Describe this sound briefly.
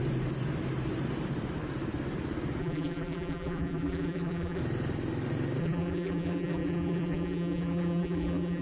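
Small motorcycle's engine running steadily as it is ridden, its pitch holding fairly even throughout.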